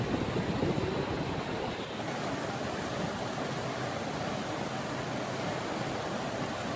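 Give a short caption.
Rain-fed flash flood: muddy water rushing steadily down a rocky gully and pouring over a concrete road culvert.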